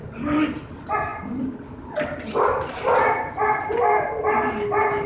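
Dog barking in play while tussling over a rope toy: a few scattered barks, then a quick, even run of barks, about two to three a second, from about halfway on.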